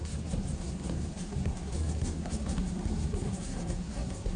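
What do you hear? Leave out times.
Graphite pencil scratching on drawing paper in many quick short strokes, sketching hair, over a low steady hum.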